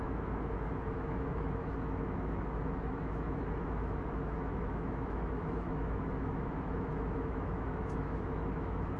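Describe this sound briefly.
Airbus A321neo passenger cabin in flight, heard from a window seat beside the wing and engine: a steady rush of airflow and engine noise with a low, even hum underneath.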